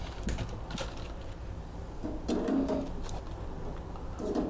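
Eggs being taken from a plastic egg tray and lowered into a stainless pot of boiling water: a scattering of light clicks and taps from the plastic tray and the shells, over a low steady hum.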